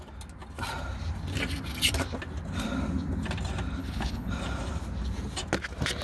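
Metal spanner clinking and scraping as a stubborn exhaust oxygen sensor is worked loose, a few sharper clinks among them, over a steady low rumble.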